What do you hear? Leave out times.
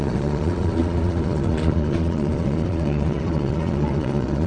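Steady hum of a Kobe Electric Railway train standing at a platform.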